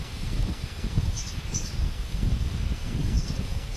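Wind rumbling on the microphone outdoors, with short, high bird chirps in pairs about one and a half seconds in and again near the end.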